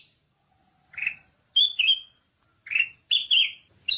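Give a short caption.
Kutilang emas (ruby-throated bulbul) singing vigorously.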